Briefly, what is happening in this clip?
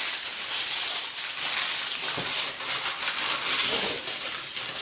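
Aluminium kitchen foil crinkling and crackling steadily as it is scrunched by hand and squeezed into a hook shape.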